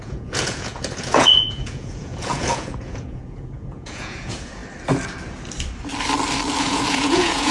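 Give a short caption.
A few light taps and clicks.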